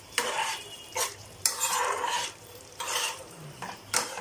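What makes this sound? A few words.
stirring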